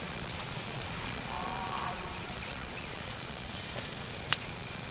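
Open wood fire burning steadily under a stone grill slab, crackling with faint scattered ticks and one sharp pop near the end. A brief animal call sounds about one and a half seconds in.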